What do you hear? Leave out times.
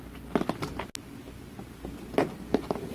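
Scattered light taps and knocks of hollow plastic play balls bouncing and rolling on carpet, with a ferret's small scampering movements among them.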